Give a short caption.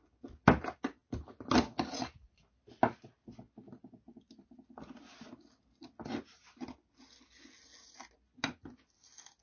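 A rusty vintage Bon Clou can opener being handled on a wooden bench: irregular clicks and knocks of its steel parts against each other and the wood.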